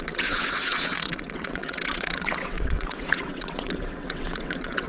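Okuma Fuel Spin 1000 spinning reel's drag clicking rapidly as a big hooked salmon runs and pulls line off it; the clicks come thick over the first two seconds or so, then more spaced out.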